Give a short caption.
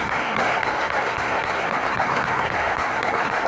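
Audience applauding.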